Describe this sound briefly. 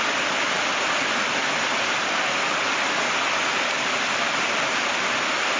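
Waterfall water pouring and splashing over rock close by, a steady loud rush.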